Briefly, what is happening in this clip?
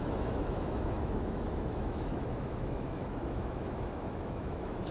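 Jet airliner engine noise at an airport.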